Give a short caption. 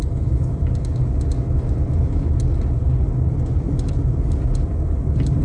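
Car driving in slow town traffic, heard from inside the cabin: a steady low rumble of engine and tyres on the road.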